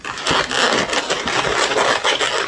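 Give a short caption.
Inflated latex modelling balloons (260s) handled and twisted into a rod handle: a few light knocks.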